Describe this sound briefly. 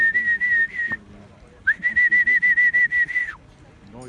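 A person whistling long, steady high notes with a slight waver.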